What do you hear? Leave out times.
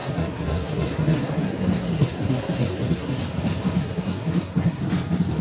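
Loud, fast procession drumming, a dense rapid beat that keeps up without a break.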